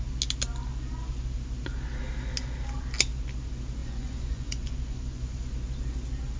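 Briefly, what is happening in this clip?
Fingernails picking at and peeling the label sticker off an M.2 NVMe SSD, making a few faint clicks and scratches.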